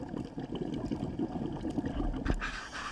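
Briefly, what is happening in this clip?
Scuba diver breathing through a regulator underwater.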